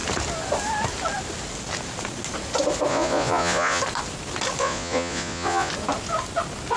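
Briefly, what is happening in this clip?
A flock of domestic chickens clucking softly, with short clucks coming in scattered runs and a few sharp clicks among them.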